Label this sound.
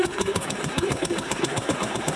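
engine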